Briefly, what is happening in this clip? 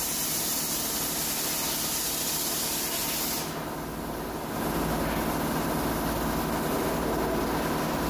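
Eastwood Versa Cut 60 amp plasma cutter cutting through a steel truck frame horn: a steady, loud hiss of air and arc.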